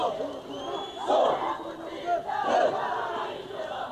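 A large outdoor crowd shouting and cheering, with two loud collective shouts about a second and a half apart.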